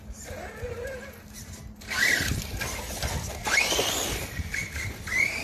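Redcat Landslide XTE RC monster truck's electric motor whining up and down in pitch as the throttle is worked, with a sharp rising whine about three and a half seconds in as it accelerates, over a low rumble.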